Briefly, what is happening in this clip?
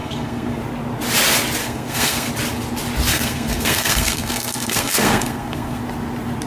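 Thin plastic carrier bag rustling and crinkling in a run of short bursts as it is handled and set down on a table.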